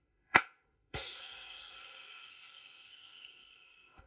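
A "fireworks clap" cheer: one sharp hand clap, then a long hiss made with the mouth, like falling sparks, that fades away.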